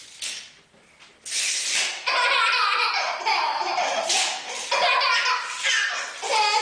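A baby laughing in repeated bursts of breathy giggles, with a string of quick, wavering laugh pulses near the end.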